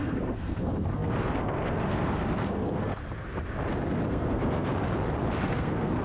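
Wind buffeting the helmet-mounted action-camera microphone while riding a Dualtron Thunder electric scooter at speed. The rush is loud and steady, easing briefly about three seconds in.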